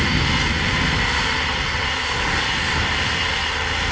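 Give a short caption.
John Deere tractor's diesel engine running steadily under load as it pulls a disc harrow through tilled soil.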